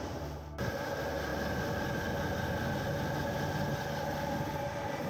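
Steady engine-room machinery noise with held tones: the electric turning gear of a large two-stroke MAN B&W main engine running, its pinion slowly turning the flywheel to pre-lubricate the cylinder liners and piston rings. The sound changes abruptly just under a second in, then carries on steadily.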